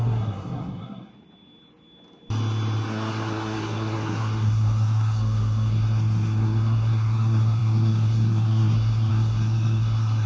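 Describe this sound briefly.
Diesel engine of an articulated underground mining machine running as the machine drives.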